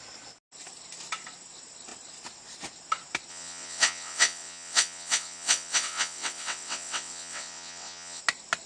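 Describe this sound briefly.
Steady high-pitched chirring of insects, with sharp knocks on top.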